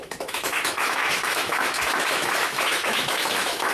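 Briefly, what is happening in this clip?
Audience applauding.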